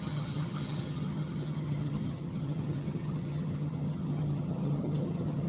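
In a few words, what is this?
train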